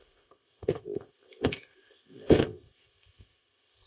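A QSC CP12 powered PA speaker being lifted and lowered onto a tripod speaker stand: three knocks and bumps of the cabinet against the stand, the loudest about two and a half seconds in, with light rattling between.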